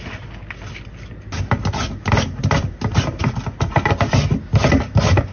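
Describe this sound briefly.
Shredded cabbage and carrot being tossed and mixed by hand in a glass bowl for a cabbage-carrot rapé.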